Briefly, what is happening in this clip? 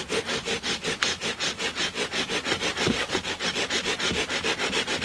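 Bow drill fire-starting.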